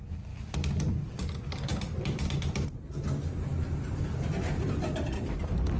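A quick, irregular run of sharp clicks and taps over a low steady hum, thickest in the first half, with one sharp loud click near the end.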